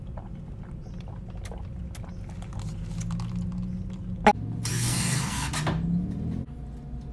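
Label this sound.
cordless drill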